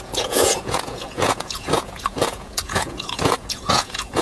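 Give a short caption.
Close-up crunching of a person biting into and chewing a frozen ice cream cone and ice.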